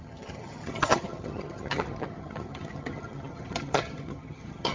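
Skateboard wheels rolling on concrete, with a few sharp wooden clacks as the board pops and strikes a low metal flat rail during a boardslide attempt.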